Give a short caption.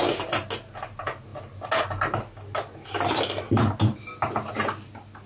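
Electric hand mixer whipping instant coffee, sugar and cold water into foam in a glass bowl: the beaters tap and scrape against the glass in irregular clicks over a faint low motor hum.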